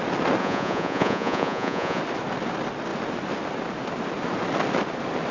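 Cabin noise of a Grumman light single-engine airplane on approach with flaps down at low speed: an even rush of air and engine with no clear engine note.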